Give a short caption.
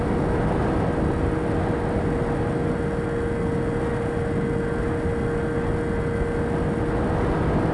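Onboard sound of a model aircraft in flight: its motor and propeller hum at a steady pitch, with wind rushing and buffeting over the microphone.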